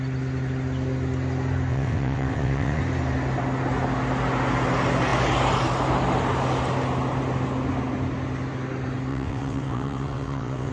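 A motor vehicle passing by: a rushing noise swells to a peak about halfway through and fades away, over a steady low engine hum.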